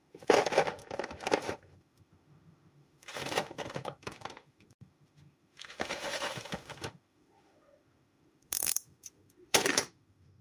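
Hard, brittle shards of carved soap clattering and rattling against each other and a cardboard box as they are tipped out, in three bursts. Two short, sharp knocks follow near the end.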